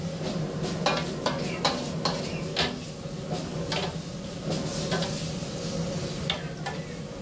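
Metal spatula scraping and knocking against a wok as food is stir-fried and sizzles, over a steady low hum. The scrapes and knocks come irregularly, about one or two a second.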